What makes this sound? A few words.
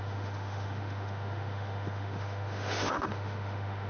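background hum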